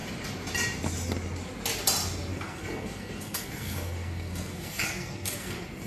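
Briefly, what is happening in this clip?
Restaurant buffet clatter: scattered clinks of dishes and cutlery, several sharp ones spread through, over a low steady hum.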